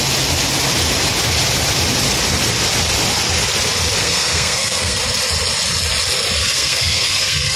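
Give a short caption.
Heavy rain pouring down and splashing on a wet, puddled paved lane.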